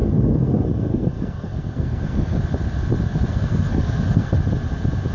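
19,000 BTU Emerson Quiet Kool window air conditioner running with its compressor on, the fan blowing a steady rush of cold air out of the front grille, with a thin steady whine over it.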